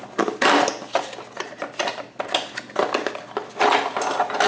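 Small cardboard box being handled and opened by hand: a run of scrapes, taps and rustles of cardboard, the loudest knock about half a second in.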